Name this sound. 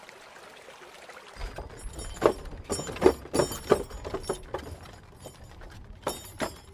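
vehicle horn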